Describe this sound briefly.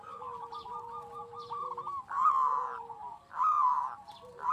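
Zebra doves (perkutut) singing: fast, rolling staccato coo phrases at one middle pitch, one after another almost without pause, over lower gliding coos.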